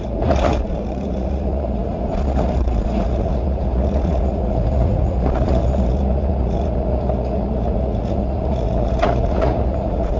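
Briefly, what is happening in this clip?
Volvo 8900LE 6x2 city bus driving.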